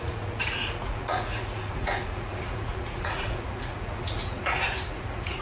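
Eating sounds: spoons and forks tapping and scraping on bowls and plates in light, irregular clicks, about one or two a second, over a steady low hum.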